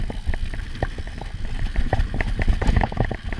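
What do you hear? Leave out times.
Giant Trance Advanced full-suspension mountain bike descending rough dirt singletrack at speed: a continuous low rumble from the tyres over the trail, with many irregular rattles and knocks as the bike clatters over roots and bumps.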